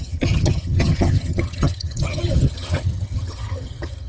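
Water glugging out of a plastic jerrycan in a quick run of uneven gulps, poured into a sand-and-cement mix, tapering off after about two and a half seconds. A short rising-and-falling vocal call sounds over it near the middle.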